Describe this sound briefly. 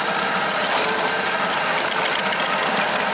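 Kobashi Gaia tractor-mounted levee-coating machine running steadily, its rotor and drum churning and packing the soil of a rice-paddy levee, over the tractor's engine. A loud, unbroken mechanical clatter with a few steady whining tones.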